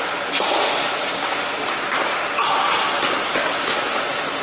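Tennis balls being struck by rackets and bouncing on an indoor hard court during a rally: a string of sharp pops, the loudest about half a second in, echoing in a large tennis hall.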